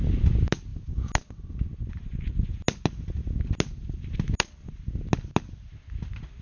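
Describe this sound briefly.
Rifle shots from along a highpower firing line.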